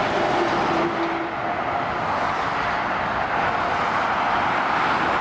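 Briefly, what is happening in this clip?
Steady motorway traffic noise from lorries and cars passing below: a continuous tyre roar mixed with diesel engine hum.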